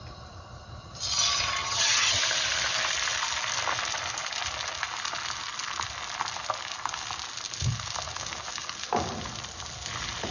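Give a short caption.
Beaten eggs frying in oil in a nonstick pan as a thin omelette.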